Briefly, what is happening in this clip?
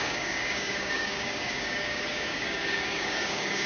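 Plastic injection moulding machine running.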